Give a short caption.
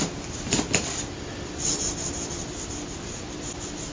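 Cloth rag rubbing over the painted surface of a tumbler, wiping paint off with acetone.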